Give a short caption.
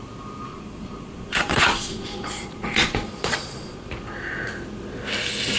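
Tarot cards being handled: faint sharp clicks and taps on the cards.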